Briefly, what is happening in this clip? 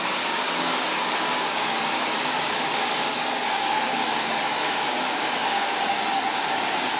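Renault Megane III CC's 1.5 dCi four-cylinder turbodiesel running hard on a chassis dynamometer, its front wheels spinning the rollers, a steady loud mix of engine, tyre and roller noise.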